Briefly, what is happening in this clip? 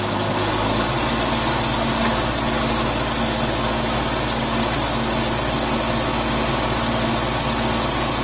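Chinese mini lathe drilling 316 stainless steel with a 3/4 inch HSS twist drill. After a few clicks and knocks.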